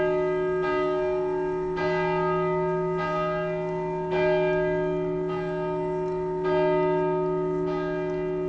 Ciril-Metodov Trg, Ljubljana, Slowenien - bells of St. Nikolaja cathedral
bells of St.Nicholas cathedral at noon, in the narrow streets around the church
(Sony PCM D50, DPA4060)